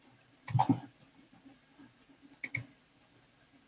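Computer mouse clicking in near silence: a few clicks just under a second in, then a quick double click later on.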